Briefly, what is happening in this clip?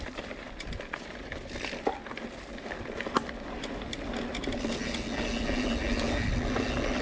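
Scott Spark RC mountain bike being ridden over a dry dirt trail: tyres rolling on dirt and stones, with many sharp clicks and rattles from the bike over bumps.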